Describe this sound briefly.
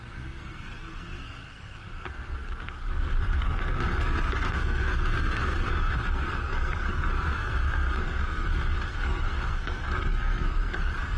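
Motorcycle ride on a wet road heard from a helmet camera: wind buffeting the microphone over the engine and the hiss of tyres on wet tarmac.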